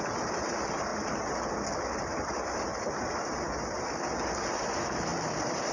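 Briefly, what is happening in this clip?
Heavy rain drumming steadily on a Mitsubishi L300 van's roof and windows, heard from inside the cab over engine and road noise as the van drives.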